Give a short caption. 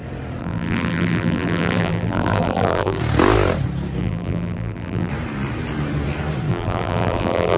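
Dirt bike engines revving under load up a steep dirt hill, the pitch rising and falling with throttle and gear changes.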